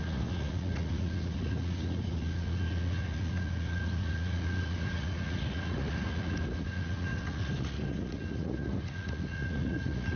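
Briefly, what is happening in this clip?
Railroad ore hopper cars rolling past with a steady low rumble and rhythmic clacking of wheels over the rail joints and crossing, over a steady high ringing tone.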